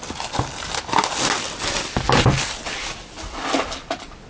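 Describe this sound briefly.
Hands handling a cardboard CD album package: scattered light taps, clicks and rustles.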